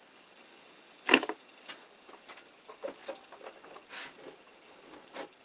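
Handling noise: one sharp knock about a second in, then a run of faint scattered clicks and rustles.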